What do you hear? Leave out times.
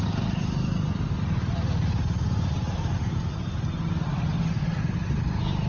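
Motorcycle engine running under way, with a heavy, steady wind rumble on the microphone from riding.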